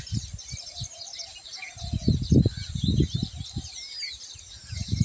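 Small birds chirping steadily in the background, with low rumbles on the microphone in clusters about two seconds in and again near the end.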